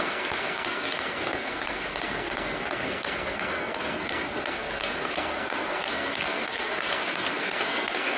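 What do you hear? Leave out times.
A large audience applauding.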